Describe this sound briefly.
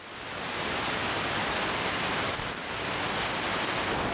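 Radio static from an RTL-SDR receiver tuned to 124 MHz.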